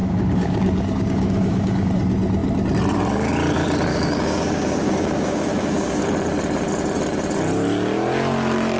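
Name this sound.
truck engine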